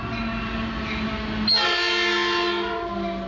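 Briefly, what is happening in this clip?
A diesel locomotive's multi-note air horn sounding three blasts as a Metrolink train approaches.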